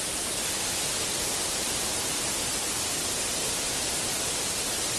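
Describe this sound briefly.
Steady, even hiss of background noise with no calls or knocks in it.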